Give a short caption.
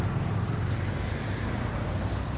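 Road traffic.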